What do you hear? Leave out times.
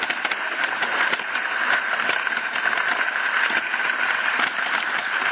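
Roundhouse Millie live-steam garden-railway locomotive running on the track.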